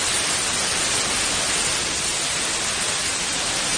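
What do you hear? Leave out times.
Air rushing out of a truck tyre being let down through its valve.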